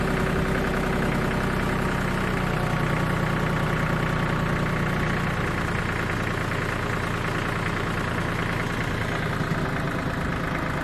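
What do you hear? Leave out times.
Branson 2515 compact tractor's diesel engine running steadily while it moves a roof truss slung from the front-loader boom pole.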